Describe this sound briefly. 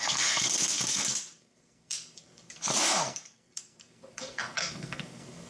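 Air impact wrench fired in several short bursts.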